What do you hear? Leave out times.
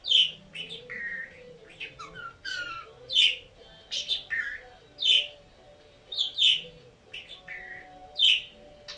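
Pet budgerigar chirping and warbling: a string of short, sharp chirps and squeaky sweeps.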